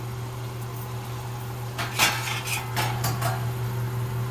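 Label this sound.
cooking utensil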